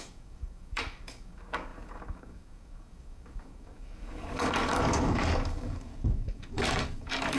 Sound effects > Other mechanisms, engines, machines
An indoors wooden, folding door, opening and closing many times. Recorded with Zoom H2.